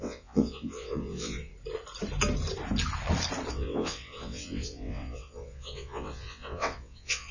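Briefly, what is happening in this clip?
Close-up eating by hand: fingers squishing and mixing rice against a steel plate, with wet chewing and mouth smacks as many small irregular clicks.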